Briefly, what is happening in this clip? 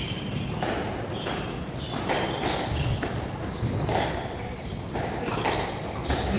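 Squash rally: the ball smacking off the strings of the rackets and the court walls in a quick back-and-forth of sharp impacts, with short squeaks of shoes on the wooden court floor in between.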